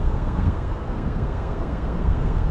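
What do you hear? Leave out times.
Wind buffeting the microphone over the low rumble of a moving vehicle.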